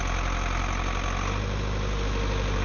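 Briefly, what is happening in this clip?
Compact diesel tractor engine running steadily under the front loader while it carries and sets down a round hay bale. Its steady note shifts abruptly a few times.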